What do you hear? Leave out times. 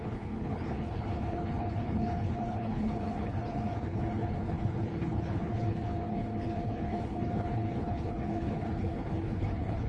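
Combine harvester running steadily while harvesting soybeans.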